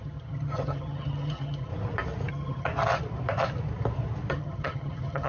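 A kitchen knife scraping chopped onion off a wooden cutting board into a bowl: irregular scrapes and sharp clicks of the blade on the board, sometimes a few a second.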